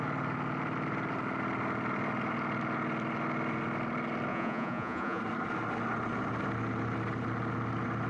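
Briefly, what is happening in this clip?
Vehicle engine and road noise at steady highway speed.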